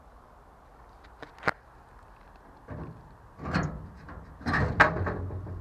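Two sharp metallic clicks about one and a half seconds in as the padlock on a steel transformer-kiosk door is handled. Then comes heavier rattling and scraping as the steel door is pulled open, loudest about five seconds in.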